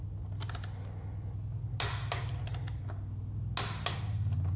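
Torque wrench turning the 6 mm hex final-drive filler plug of a BMW R1200GS up to 20 Nm. Two sharp metallic clicks come about two and three-quarter seconds in, with fainter ticks around them, over a low steady hum.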